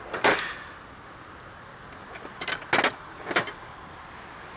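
Loose metal hand tools clinking against each other in a toolbox drawer: a few sharp clinks, about half a second in and again around three seconds in.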